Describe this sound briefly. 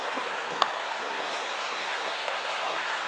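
Steady rain falling, an even hiss with scattered sharp ticks of individual drops.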